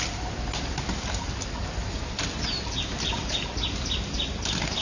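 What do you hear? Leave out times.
Leafy citrus branches rustling, with sharp snaps and knocks as fruits are picked by hand and dropped into a plastic basket.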